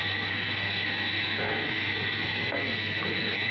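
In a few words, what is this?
tap water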